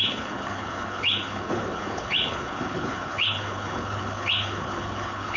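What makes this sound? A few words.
fire alarm sounder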